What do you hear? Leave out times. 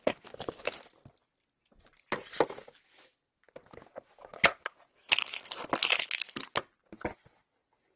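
Foil trading-card pack wrappers being torn open and crinkled by hand, in irregular bursts with short pauses between.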